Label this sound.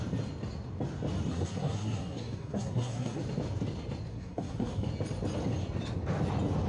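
freight train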